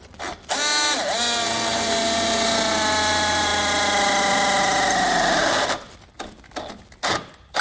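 Handheld power drill spinning up and boring a hole through a steel channel under a pickup, its whine rising quickly at the start, holding steady, then sinking slightly in pitch before it stops about five and a half seconds in. A few short knocks and rattles follow.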